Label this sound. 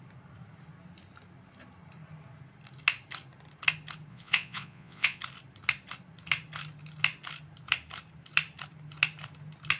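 sewing machine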